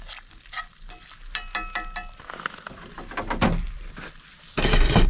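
Green beans sizzling in a cast-iron skillet while a utensil stirs them, with scrapes and several ringing clinks against the pan about one and a half seconds in. Near the end comes a sudden loud rustle close to the microphone.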